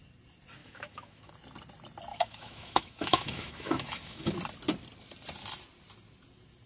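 Handling noise: a run of sharp clicks, taps and knocks, with a few duller thumps, starting about two seconds in and dying away about six seconds in.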